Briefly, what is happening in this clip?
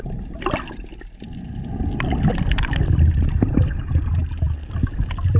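Water gurgling and sloshing around an underwater camera on a speargun, in uneven swells of low rumbling water noise. There are a few sharp clicks.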